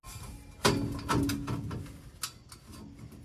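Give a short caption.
Metal parts and tools clinking and clattering: a run of irregular knocks and rattles.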